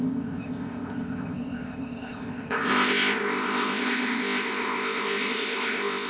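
Ship's horn giving one long blast that starts suddenly about two and a half seconds in: a deep two-note chord with a hissing edge. Before it, a steady low hum of ship's engines runs with faint high calls.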